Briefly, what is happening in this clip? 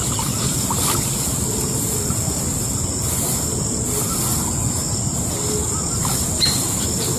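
Steady high-pitched insect trill throughout.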